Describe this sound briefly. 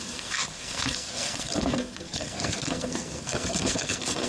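A knife scraping and cutting a pike on a wooden cutting board, with frequent sharp clicks and knocks, and split firewood being laid into a fire pit with wooden knocks.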